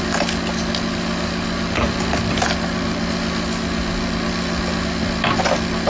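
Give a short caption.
Computer keyboard keys clicking in short irregular runs, a few keystrokes at a time with pauses between, over a steady low hum.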